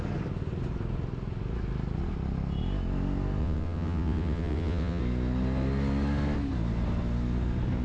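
KTM Duke 250's single-cylinder engine pulling under acceleration, its pitch climbing from about three seconds in, dropping sharply about seven seconds in, then climbing again before falling away near the end, over a steady rush of wind and road noise.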